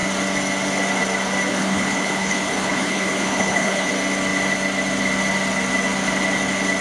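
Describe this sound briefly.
ITL LMGA 200 automatic band saw running steadily as its blade cuts through a solid round metal bar.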